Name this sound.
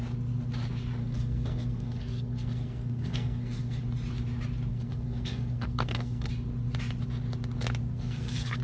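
paper rustling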